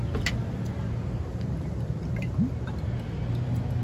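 Olive oil being poured from a bottle over raw chicken breasts on a plate: a few faint light clicks near the start over a steady low background hum.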